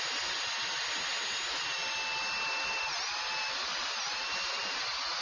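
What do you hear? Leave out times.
Power drill cutting a hole through a rusty steel plate clamped in a vise: a loud, steady, high-pitched grinding whine whose tones waver and dip.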